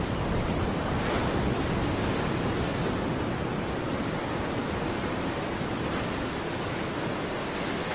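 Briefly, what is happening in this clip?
Ocean waves breaking in a continuous wash of surf that swells and ebbs.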